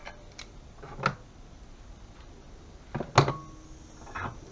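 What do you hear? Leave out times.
Metal clicks and knocks of locking grips being released and lifted off a bent steel strip clamped in a bench vise.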